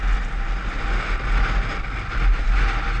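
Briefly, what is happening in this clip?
Mountain bike descending a dirt trail: tyres rolling over rough ground and the bike rattling, with wind buffeting the camera's microphone as a steady low rumble.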